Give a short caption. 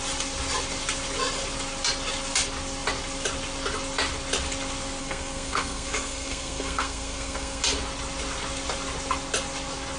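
Onion, curry leaves and herbs sizzling in hot oil in a pot, stirred with a spoon that clicks and scrapes against the pot now and then, over a steady hum from a range-hood fan.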